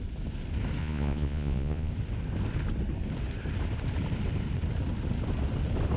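Heavy wind buffeting on an action camera's microphone as a downhill mountain bike runs fast down a loose pumice track, a steady deep rush mixed with the rumble of the tyres on the dirt.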